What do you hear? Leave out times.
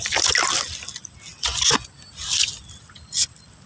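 Four short bursts of water splashing and sloshing.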